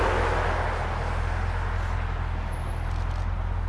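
Jet engines of an Airbus A320 airliner rolling along the runway: a steady rushing roar over a low rumble, slowly fading.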